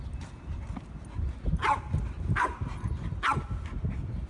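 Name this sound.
dog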